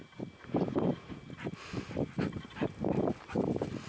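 Footsteps crunching and rustling through dry grass and dirt, a few soft steps a second.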